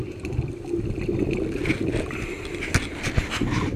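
Scuba regulator exhaust bubbles heard underwater through a GoPro's waterproof housing: a steady muffled low rumble, with a spell of bubbly crackling and popping from about two seconds in as the diver breathes out.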